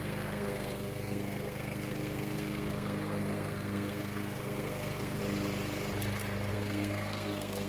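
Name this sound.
lawn mower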